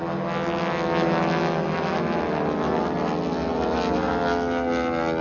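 Aircraft engines droning steadily with a strong pitched hum, sinking slightly in pitch toward the end.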